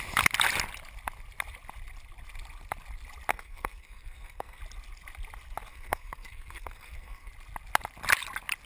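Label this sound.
dog swimming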